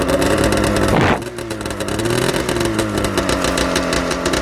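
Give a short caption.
Arctic Cat 440 Snow Pro snowmobile's two-stroke engine running just after a cold start.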